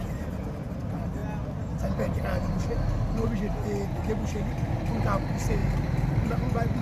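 A man speaking to reporters over a steady low engine rumble, which fits the diesel engine of the excavator standing right behind him.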